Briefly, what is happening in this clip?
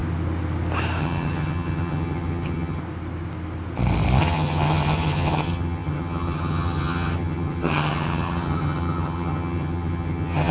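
A man snoring loudly in deep sleep, lying on his back with his mouth wide open so that his soft palate and uvula vibrate.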